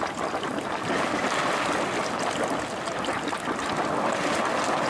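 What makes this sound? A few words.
geyser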